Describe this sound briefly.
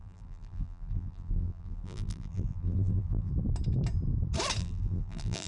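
Harbor Freight Earthquake XT air impact wrench, driven at 125 PSI, hammering on a rusty lug nut in short bursts.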